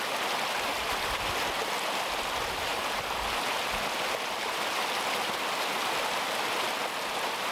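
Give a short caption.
Small hill stream rushing over rocks and little cascades, a steady rush of water, with wind buffeting the microphone now and then.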